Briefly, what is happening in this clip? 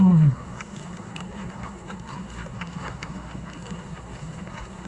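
A person quietly chewing food, with many faint small clicks.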